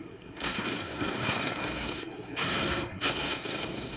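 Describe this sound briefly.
Turning chisel cutting a spinning wood blank on a lathe: a continuous rasping, shearing hiss of wood being peeled away, broken by many brief drops where the cut pauses.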